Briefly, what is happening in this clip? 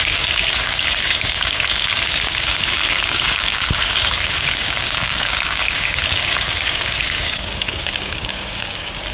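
Minced goose burger patty frying in a cast iron pan over an open wood fire: a steady, crackly sizzle.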